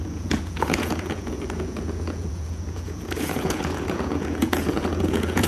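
A kitten playing: light rustling and crinkling with scattered sharp clicks and taps, over a steady low hum.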